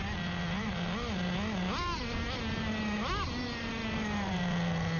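An RC car's motor running under changing throttle, its pitched note rising and falling in quick blips, with sharp revs about two and three seconds in.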